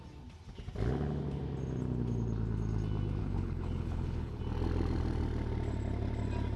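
FPV Ford Falcon sedan starting up: a brief crank about half a second in, then the engine catches with a flare of revs that falls away and settles into a steady idle through the exhaust. The sound cuts off suddenly near the end.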